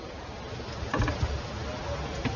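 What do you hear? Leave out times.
Hand assembly of a car's roof mechanism.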